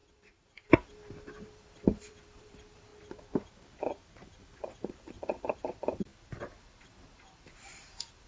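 Knocks and clicks from a wooden battery holder and two 18650 lithium-ion cells handled on a cutting mat: two sharp knocks about a second apart, then a run of light taps and clicks as the cells are adjusted in the holder.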